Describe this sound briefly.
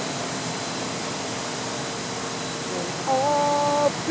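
Steady rushing noise of rooftop refrigeration condenser machinery.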